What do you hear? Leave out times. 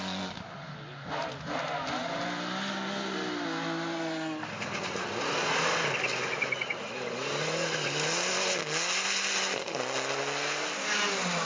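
Several rally cars passing at speed one after another, their engines revving hard. The pitch climbs and drops over and over through gear changes and lifts off the throttle.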